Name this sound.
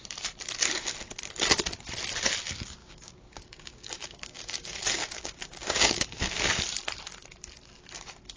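card pack wrapper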